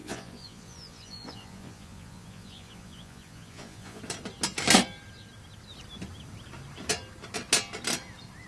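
Pigs working the hinged metal lid of an automatic hog feeder, which knocks and clanks sharply a few times as they nose it up and let it drop, the loudest clank about halfway through and a quick run of them later. Birds chirp faintly in the background.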